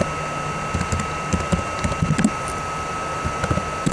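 Computer keyboard typing: irregular keystroke clicks, with a quick run of louder taps about halfway through and a few more near the end.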